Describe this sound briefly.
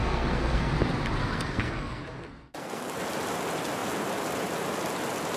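Steady hiss of heavy rain and floodwater.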